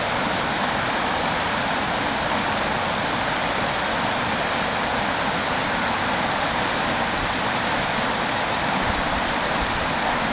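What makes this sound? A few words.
stream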